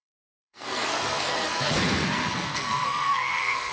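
Side-impact crash test of a Chevrolet HHR: a moving barrier slams into the car's side with a loud crunch about two seconds in. Tires squeal and scrub afterwards as the struck car is shoved sideways.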